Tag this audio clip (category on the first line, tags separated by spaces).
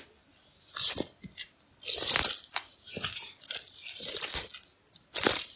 Sound effects > Human sounds and actions
equipment army feet knight foley baldric harness outside foot armour stepping footsteps medieval armor steps military straps patrol footstep keys work cling step walking kit guard mountaineering escalade heavy walk